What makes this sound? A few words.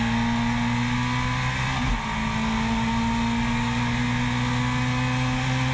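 race car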